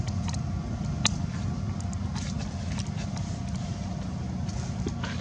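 Steady low outdoor rumble with scattered small clicks and rustles, and one sharp click about a second in.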